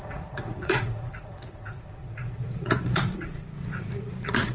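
Plastic magnetic building sticks and balls clicking and snapping together as they are fitted and adjusted at the top of a toy tower. There are a few sharp clicks, the loudest about a second in and near the end, with lighter ticks between.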